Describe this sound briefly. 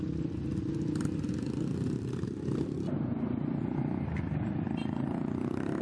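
Several dirt-bike engines running together in a group, a dense, loud low-pitched drone throughout.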